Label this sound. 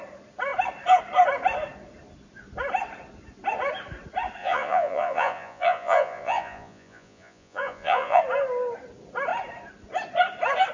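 dog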